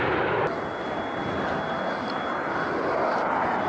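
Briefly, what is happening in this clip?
Jet noise from a pair of Sukhoi Su-30SM fighters' twin turbofan engines as they fly past, a loud rush with a slow swooshing sweep in pitch.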